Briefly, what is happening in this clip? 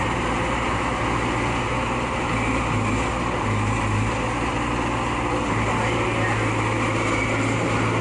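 Diesel engines of a dump truck stuck in mud and a small crawler bulldozer beside it, running steadily.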